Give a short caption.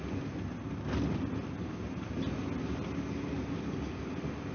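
Steady road and engine noise heard inside the cabin of a Suzuki Every DA64V van being driven and braked, with no brake squeak: the dried-out caliper pins have just been greased.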